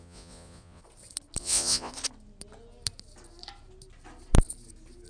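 Handling noise on a phone's microphone: rustling and rubbing against the phone, with a few sharp knocks, the loudest about four and a half seconds in.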